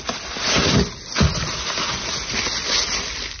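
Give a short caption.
Thin plastic bags rustling and crinkling as a wrapped jar is handled and unwrapped.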